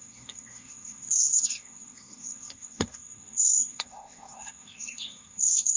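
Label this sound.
parrot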